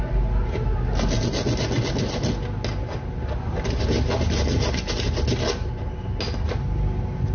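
Quick back-and-forth scraping strokes of a small metal blender part being sanded, in two bursts of a second or two each, with a couple of sharp clicks between them.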